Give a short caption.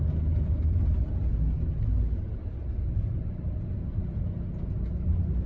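Scania double-decker coach's diesel engine and road noise heard inside the upper deck: a steady low drone.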